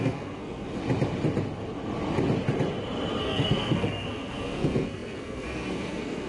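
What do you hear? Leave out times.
NS double-deck electric train running past the platform. A rumble builds as it approaches.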